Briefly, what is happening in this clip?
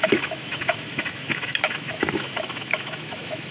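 Water buffalo grazing.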